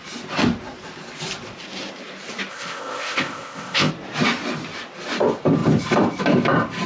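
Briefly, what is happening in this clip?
Small wooden blocks knocking and scraping against a plywood bulkhead as they are pushed and wedged into place.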